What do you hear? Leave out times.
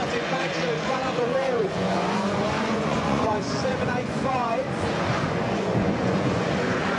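Engines of several banger-racing cars revving hard on a shale oval, their pitches rising and falling over one another as the cars race past.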